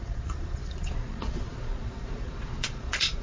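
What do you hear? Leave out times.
Citrus juice dripping and splashing into a container while being added to raw fish for nummus.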